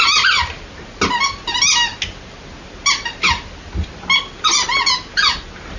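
A miniature schnauzer chewing a squeaky ball toy, giving a string of short, irregular squeaks.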